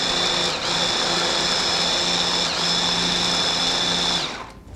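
Hand blender with a mini chopper bowl running steadily, its blades chopping cooked ripe plantain moistened with a little cooking water. The motor's whine dips briefly twice, then it stops about four seconds in, and a single knock follows near the end.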